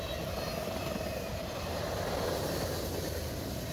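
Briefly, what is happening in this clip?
Norfolk Southern mixed freight train's cars rolling past close by: a loud, steady noise of steel wheels on rail with a clickety-clack over the rail joints. A steady ringing tone runs through it.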